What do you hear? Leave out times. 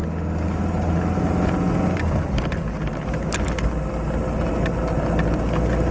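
Dacia car's engine running under way, heard from inside the cabin with road noise.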